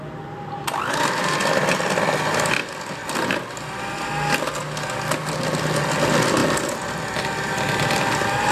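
Electric hand mixer starting about half a second in and running at low speed, its motor whining steadily while the twin beaters clatter through butter, margarine, powdered sugar and egg in a plastic bowl, creaming them together; it stops near the end.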